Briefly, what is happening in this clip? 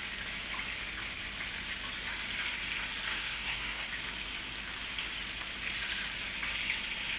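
Breaded, prosciutto-wrapped chicken deep-frying in hot oil in a wok: a steady sizzling hiss with fine crackle, the pieces floating in the oil.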